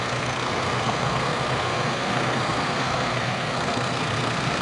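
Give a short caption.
Hot air balloon inflation: petrol-engined inflator fans running steadily, with propane balloon burners firing in loud stretches of full, hissing noise.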